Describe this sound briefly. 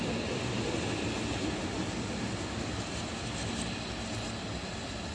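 Hankyu 8000 series electric train departing, played in reverse: wheel and rail noise with the motor whine falling in pitch as the train seems to draw in and slow to a stop.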